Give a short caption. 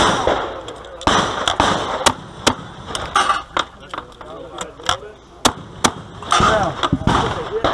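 Rapid gunfire from a revolver and a long gun.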